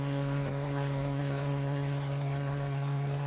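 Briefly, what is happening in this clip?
Homebuilt propane-fuelled Gluhareff-type pressure jet engine, sheet metal with no moving parts, running flat out on a go-kart. It gives a loud, steady, droning tone with overtones and a hiss on top.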